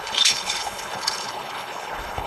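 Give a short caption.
Steady running-water haze, like a small stream.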